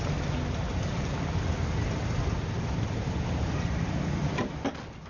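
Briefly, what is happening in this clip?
Steady low rumbling background noise.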